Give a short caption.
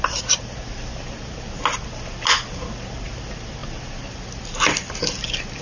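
Close-up eating sounds: quiet chewing with scattered sharp clicks and taps of a plastic fork, coming irregularly, sometimes several close together.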